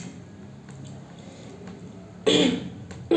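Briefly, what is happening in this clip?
A person coughing.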